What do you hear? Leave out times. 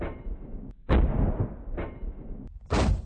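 Rifle fire from several guns in turn. Scattered single shots come first.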